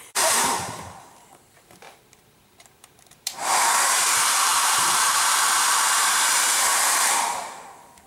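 A loud, steady rushing hiss that holds for about four seconds and then dies away, preceded about half a second in by a shorter burst of the same hiss that fades out. Small clicks and taps fall between them.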